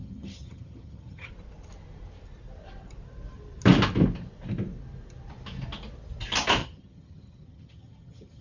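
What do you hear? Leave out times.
Scattered small clicks and taps of metal tweezers and fingers working on the plastic and metal parts of a partly dismantled Canon EOS 60D camera body.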